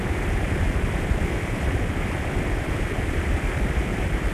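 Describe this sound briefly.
Fountain water pouring from a spout and splashing down, a steady rushing noise.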